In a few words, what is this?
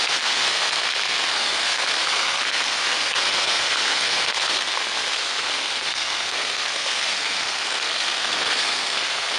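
rain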